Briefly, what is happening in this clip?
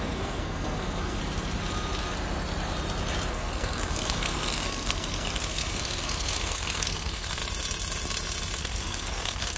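Self-shielded flux-core welding arc (Lincoln NR305 5/64 in wire) crackling steadily without a break as a weld bead is run.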